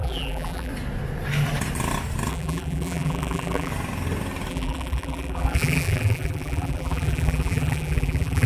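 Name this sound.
motorcycle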